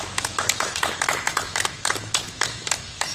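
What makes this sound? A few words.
clapping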